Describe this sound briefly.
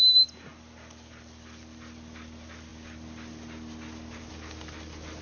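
A handler's whistled herding commands to a working dog: about seven short, loud whistle notes, some rising and some dropping in pitch.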